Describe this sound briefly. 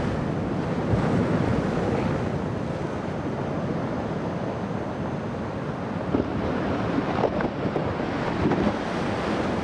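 Ocean waves breaking and washing in a steady rush, with wind on the microphone.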